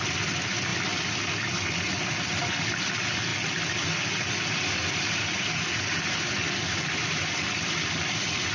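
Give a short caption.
A whole tilapia shallow-frying in hot oil in a wok: a steady sizzle with fine crackling that keeps on without a break.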